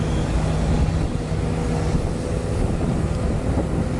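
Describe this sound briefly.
Volvo RC excavator's electric motors running with a steady whine as it swings and moves its boom and bucket.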